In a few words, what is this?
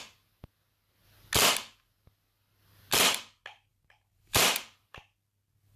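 airsoft pistol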